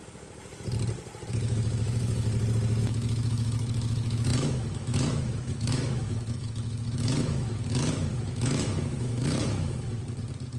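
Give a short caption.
Homemade 250cc L-twin engine, built from scooter engines, running through an open aftermarket exhaust.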